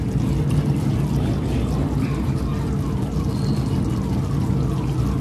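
Dum aloo gravy simmering in a steel kadai, a steady bubbling.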